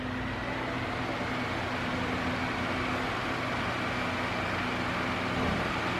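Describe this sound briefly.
Mallory ECO TS 30 cm 42 W table fan running.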